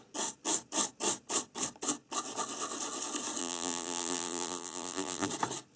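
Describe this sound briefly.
A bristle brush scrubbing the solder side of a circuit board to clean freshly soldered joints.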